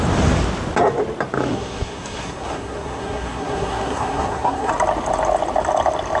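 A few sharp clicks about half a second in, then a steady liquid sound with a fine crackle that builds over the last few seconds.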